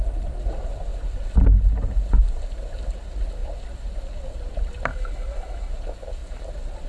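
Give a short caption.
Muffled underwater rumble of water moving around a submerged camera, with a few sharp knocks or thumps.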